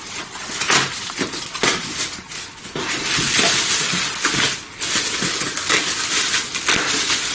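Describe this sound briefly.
Foil-lined thermal bubble wrap crinkling and rustling as it is sliced with a box cutter and pulled open: a dense run of crackles with sharp clicks through it.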